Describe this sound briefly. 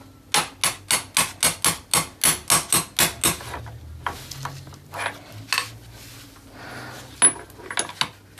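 Hammer blows driving a bushing housing onto the output shaft of a 200-250 cc ATV gearbox.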